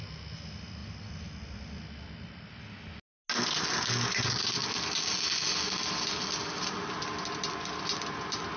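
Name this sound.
frying oil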